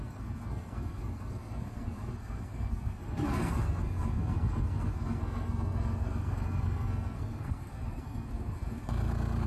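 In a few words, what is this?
boat engine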